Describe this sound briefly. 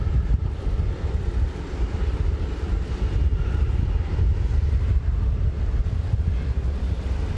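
Steady low rumble of jet aircraft noise on an airfield, with wind buffeting the microphone.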